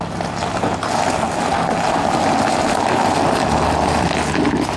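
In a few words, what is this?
footsteps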